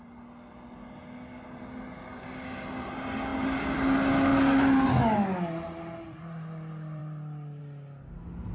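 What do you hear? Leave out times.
Honda Civic GL (EC9) with its dual-carburettor 1.4 D14A1 four-cylinder and a straight-through exhaust, silencers removed, accelerating toward and past.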